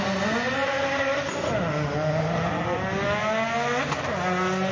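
Drag car engine accelerating hard, its pitch climbing through the gears with two upshifts, about two and four seconds in.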